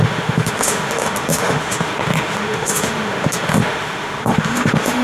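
Paper being folded and creased by hand: scattered soft crinkles and small taps, with one sharper tap about four and a half seconds in.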